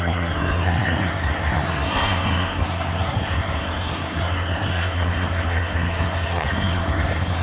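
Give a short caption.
Diesel locomotive engine running in a switching yard: a steady low rumble with no change in pace.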